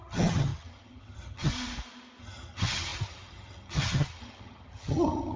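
A person blowing four hard puffs of breath about a second apart, each one buffeting the microphone like a gust of wind.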